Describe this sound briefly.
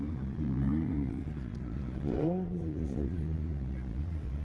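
Car engines running: a steady low idle.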